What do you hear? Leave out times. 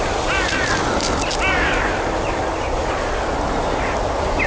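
A crow cawing.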